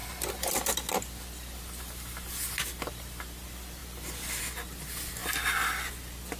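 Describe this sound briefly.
Plastic model-kit parts clicking and snapping as they are pressed together, handled and set down on a cutting mat: about a dozen scattered sharp clicks and a brief rustle, over a steady low hum.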